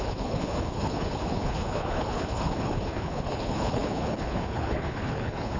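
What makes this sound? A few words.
wind noise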